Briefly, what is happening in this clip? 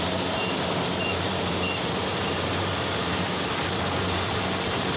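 Kubota rice combine harvester running steadily under load: a continuous engine hum mixed with the clatter of its cutting, threshing and conveying machinery as it harvests rice.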